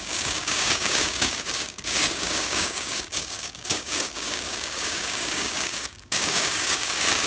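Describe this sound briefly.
Clear plastic bag crinkling and rustling as it is pulled off a football helmet.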